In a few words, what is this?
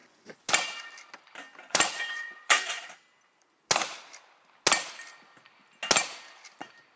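gunshot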